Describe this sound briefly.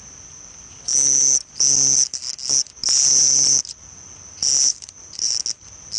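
House crickets (Acheta domesticus) stridulating.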